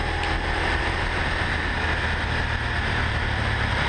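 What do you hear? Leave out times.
Motorcycle at road speed heard from a camera mounted on its fairing: heavy wind rush on the microphone with the engine's drone underneath.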